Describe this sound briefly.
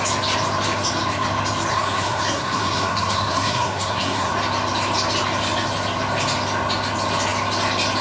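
Aquarium aeration bubbling steadily: a constant low hum under the fizz and fine ticking of streams of rising air bubbles.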